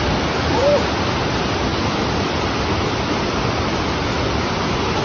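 Steady rush of a waterfall pouring down a rock slab into a pool.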